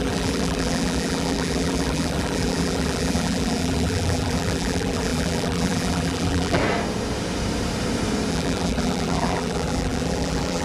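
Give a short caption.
Car wash machinery running with a steady rushing noise and a low hum, with a few light knocks as the equipment is handled.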